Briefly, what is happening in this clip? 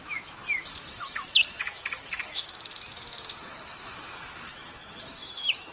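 Birds calling.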